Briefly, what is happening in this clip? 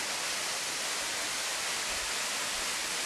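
Waterfall pouring and splashing onto rock: a steady, even rushing hiss that dips slightly in level a few times.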